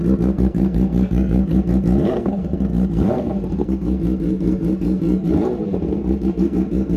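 Kawasaki Ninja ZX-10R's inline-four engine idling through a full SC Project exhaust, blipped several times so the note sweeps up and falls back each time.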